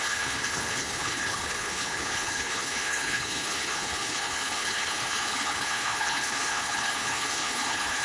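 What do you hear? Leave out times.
Dirt Eater H-class cyclonic industrial vacuum running steadily, a rushing suction noise with a high whistle that comes and goes, as its floor nozzle on a 10 m hose is swept over a dusty concrete floor.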